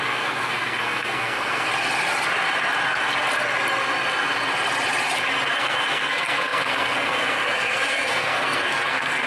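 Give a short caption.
Motorized wet rice grinder running steadily while soaked glutinous rice is fed into its hopper and ground into galapong, a wet rice-flour slurry.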